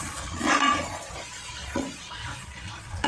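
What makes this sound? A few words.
stirring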